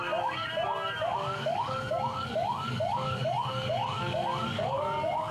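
A siren wailing in quick, repeated rising sweeps, about two a second, which change to a faster up-and-down pattern near the end.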